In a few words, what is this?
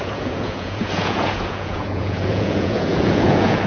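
waves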